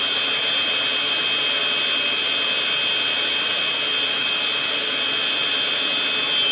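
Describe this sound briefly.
A few light knocks.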